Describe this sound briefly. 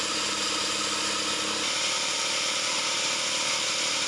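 Engine-driven band sawmill running with a steady mechanical drone as its blade cuts through a large, heavy log.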